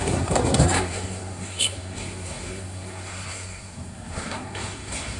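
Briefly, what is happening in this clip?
Komatsu hydraulic excavator's diesel engine running steadily.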